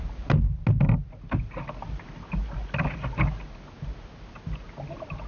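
Several sharp knocks and thumps on a plastic fishing kayak as its deck hatch lid is lifted and swung open, the loudest about half a second in, over a low steady rumble; the knocks thin out in the last couple of seconds.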